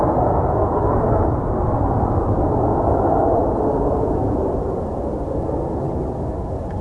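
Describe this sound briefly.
Jet noise from a Mitsubishi F-2B fighter's single F110 turbofan engine as it flies past overhead.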